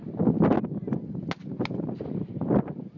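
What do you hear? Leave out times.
Blank small-arms fire in a mock battle: irregular sharp shots, single and in quick pairs, over a low rumble.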